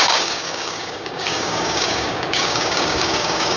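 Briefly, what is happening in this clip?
Remote-control toy car's small electric motor whirring and its plastic wheels rattling over a tile floor, with several sharp plastic knocks as it bumps into other toy cars.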